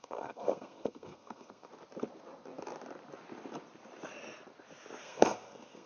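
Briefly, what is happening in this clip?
Toy packaging being handled and opened by hand: a cardboard box and a plastic wrapper crinkling and rustling, with scattered sharp snaps and clicks, four of them standing out louder.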